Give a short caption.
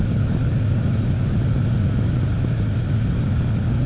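Potter's wheel motor running with a steady low rumble and hum.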